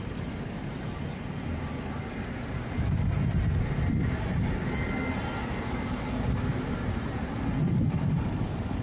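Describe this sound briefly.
Bicycle riding along a concrete alley.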